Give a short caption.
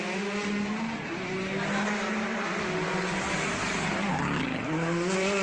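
Rally car engine revving hard, its pitch climbing and dropping over and over as it accelerates, shifts and brakes around a tight asphalt stage.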